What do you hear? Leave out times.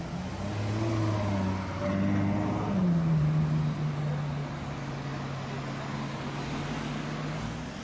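Car engines in slow street traffic.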